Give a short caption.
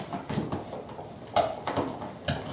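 Cardboard and plastic toy packaging being handled and worked open: irregular rustles and small clicks.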